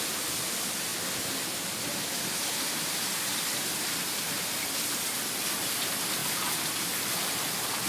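Coal pouring out of a railway hopper wagon's open bottom-discharge doors into a track hopper, a loud, steady rush.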